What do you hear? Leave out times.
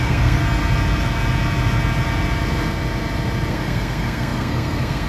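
Amada HFBO 110-ton hydraulic press brake running, its pump giving a steady hum with several steady tones.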